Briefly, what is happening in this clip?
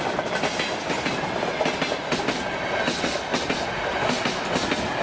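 Freight train of open-top gondola wagons rolling past close by: a steady rolling noise of steel wheels on rail, with frequent short clicks from the wheelsets.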